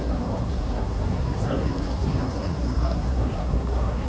Hampstead Heath, London - Hampstead Heath
Near the big dead tree
19°C
6 km/hr 120